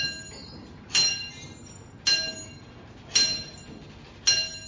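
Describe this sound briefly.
Vintage 1920s Otis freight elevator car travelling.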